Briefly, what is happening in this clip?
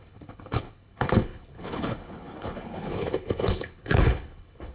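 Packing tape ripping and peeling off a cardboard box.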